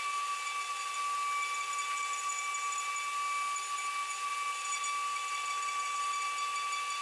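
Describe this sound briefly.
A 2.2 kW CNC router spindle running at high speed with a pointed engraving bit cutting brass: a steady high-pitched whine over a hiss of cutting.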